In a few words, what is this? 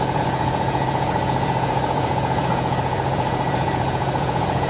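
hydraulic baler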